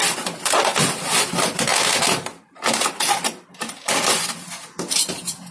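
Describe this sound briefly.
Hands working XPS foam model-plane parts: the foam rubs and scrapes, with rapid runs of small clicks and taps.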